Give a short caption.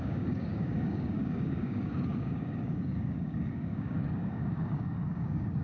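Jet engines of a four-engine Boeing 747 freighter at takeoff power on the takeoff roll.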